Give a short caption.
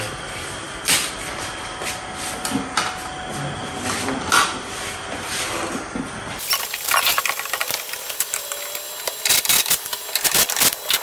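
A cordless drill-driver backs the screws out of a TCL LED TV's plastic back cover, with rapid clicking and rattling of screws and plastic. Scattered clicks and knocks come first.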